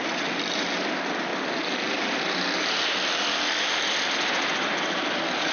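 Several small single-cylinder minibike engines running together, getting a little louder about two and a half seconds in.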